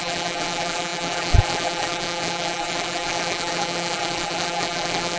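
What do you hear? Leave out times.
Steady electrical hum with an even hiss from VHS tape playback, unchanging throughout.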